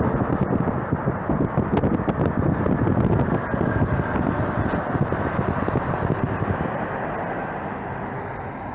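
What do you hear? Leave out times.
Wind buffeting the microphone over road and engine noise, recorded from a vehicle travelling at speed beside a convoy of trucks, with a truck running close alongside.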